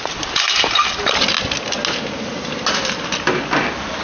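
Kick scooter clattering on pavement: a quick irregular run of sharp clacks and knocks as the deck and wheels land and rattle, easing after about three seconds into a quieter rolling noise.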